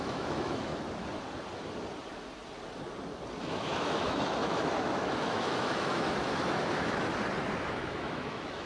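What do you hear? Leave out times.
Ocean surf.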